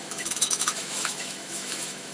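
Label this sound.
makeup palette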